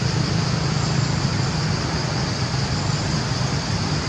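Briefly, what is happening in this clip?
Forest ambience: a steady high hiss with a low rumble underneath.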